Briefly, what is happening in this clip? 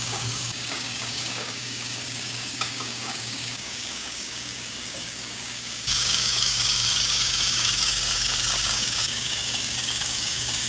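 Pressure cooker on a wood-fired stove hissing steam, with a few sharp crackles from the log fire.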